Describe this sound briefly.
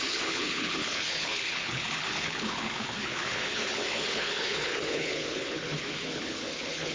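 Dapol N gauge Schools class model locomotive running along the track under DCC control.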